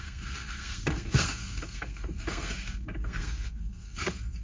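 Soft rustling of a crumpled brown paper napkin being handled and wiped across the face, with a few light clicks.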